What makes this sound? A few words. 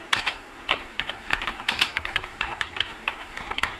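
computer keyboard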